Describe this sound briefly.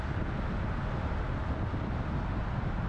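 Yamaha TW200 single-cylinder motorcycle under way, its engine note buried in heavy wind rush on the microphone.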